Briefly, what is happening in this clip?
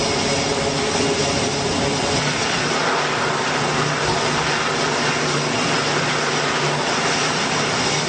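Twin turboprop engines of a Grumman E-2 Hawkeye running steadily, a loud propeller drone with a whine on top, as it taxis to the catapult and launches from the carrier deck.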